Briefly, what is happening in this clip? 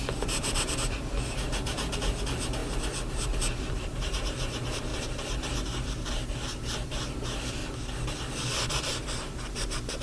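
Faber-Castell Polychromos colored pencil scratching over coloring-book paper in quick, continuous shading strokes, with a few short pauses.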